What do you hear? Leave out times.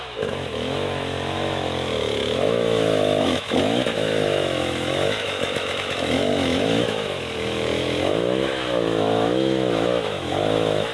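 Dirt bike engines revving hard and falling back again and again as the bikes claw up a steep, rutted hill climb under load.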